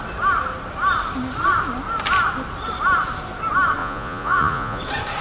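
A bird calling repeatedly: eight short, arched calls at an even pace, about one and a half a second, stopping shortly before the end.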